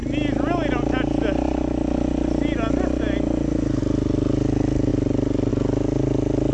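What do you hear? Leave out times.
Beta 390 RR Race Edition's four-stroke single-cylinder engine running at a fairly steady, low-to-mid engine speed while riding a trail, heard close up from the rider's camera.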